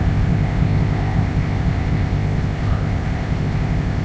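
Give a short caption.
Steady low road rumble inside a moving car's cabin, tyre and engine noise at highway speed.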